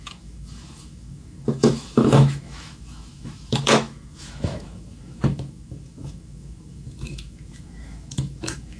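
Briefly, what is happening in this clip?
Pressed eyeshadow being scraped and dug out of a plastic palette with a small stick: a run of sharp scratches and clicks as the shadow crumbles, with a few louder knocks.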